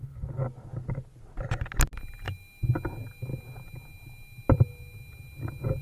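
Irregular knocks, clicks and rubbing from the air rifle and its scope-mounted camera being handled and moved, with one sharp click about one and a half seconds in. Faint steady high tones come in right after that click.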